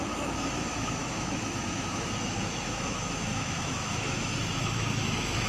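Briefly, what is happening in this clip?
Diesel engine of a Hino box truck running steadily under load as it crawls up a steep climb, a constant drone with no change in revs.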